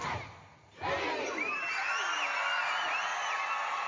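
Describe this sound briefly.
Children's kapa haka group performing a haka: many young voices shouting chanted lines in unison, in phrases broken by brief pauses, with sharp slaps and stamps through them.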